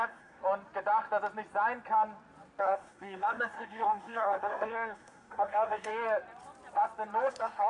preparation for demonstration, a speaker announces some requirements and program details.
(Sony PCM D50)